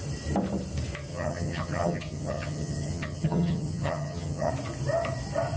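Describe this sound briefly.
Spatula scraping and tapping in a pan of melting sugar for caramel, over a steady hiss.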